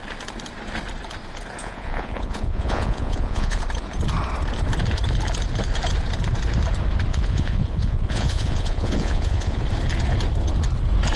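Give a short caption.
Mountain bike riding down a dirt trail: tyres rumbling over the ground, the bike rattling, and wind rushing on the helmet camera's microphone.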